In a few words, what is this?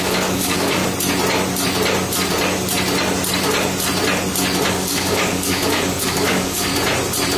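incense stick machine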